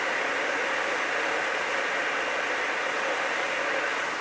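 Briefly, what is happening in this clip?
Car driving at a steady road speed, heard from inside the cabin.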